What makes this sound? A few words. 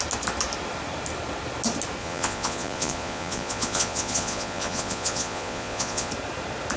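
clicks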